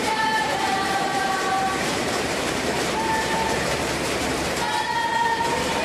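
Spectators cheering and shouting loudly, with several long held cries over the crowd's din, one sliding slightly down in pitch.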